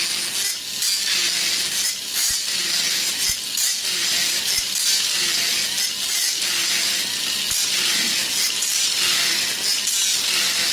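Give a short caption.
Small electric motors of a homemade robot cockroach whirring steadily, with irregular clicks and clatter as its plastic legs strike and scrape the floor.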